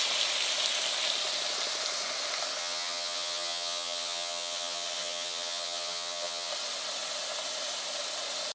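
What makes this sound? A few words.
frying pan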